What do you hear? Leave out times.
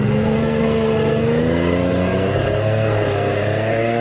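Toyota 4x4 off-road truck on huge arched mud tyres accelerating hard.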